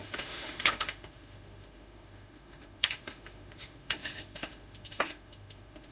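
Hand-held edge shrinking pliers squeezed onto the flanged lip of a curved sheet-metal panel. Scattered sharp metallic clicks and clinks come as the jaws grip and gather the stretched edge to tighten the curve.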